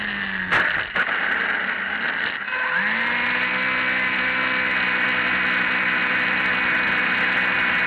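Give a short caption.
Small electric motor and propeller of a HobbyZone Champ RC plane whining, the pitch rising and falling with throttle.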